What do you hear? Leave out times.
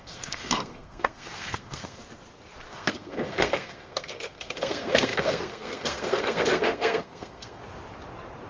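Clicks, knocks and rustling of camping gear being handled and set up by hand, a quick irregular series of sharp clicks mixed with rustles over most of the stretch.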